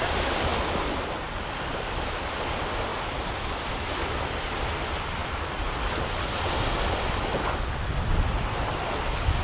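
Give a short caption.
Sea surf washing steadily under strong wind buffeting the microphone, with a constant low rumble.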